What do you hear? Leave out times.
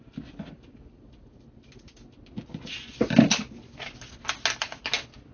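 Small handling noises of craft materials on a cutting mat: rustles, light taps and clicks as a sign and its wire hanger are worked by hand.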